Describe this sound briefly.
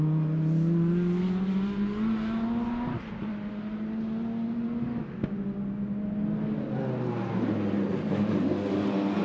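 Ford Sierra RS500 race car's turbocharged 2.0-litre four-cylinder Cosworth engine under hard acceleration, its pitch climbing through each gear and dropping at the shifts, several times over.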